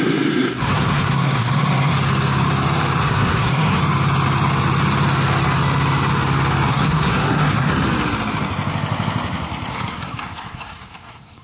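Small gasoline engine driving a blower for winnowing rice grain, running steadily and louder from about half a second in. It dies away over the last few seconds as it is shut off.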